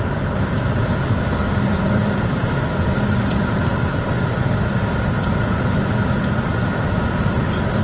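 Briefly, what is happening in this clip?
Steady hum inside a car's cabin with the engine running while the car is driven slowly.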